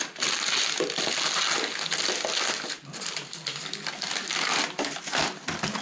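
Packing paper and plastic wrap crinkling and rustling in irregular crackles as they are unwrapped by hand from a model plane's fuel tank.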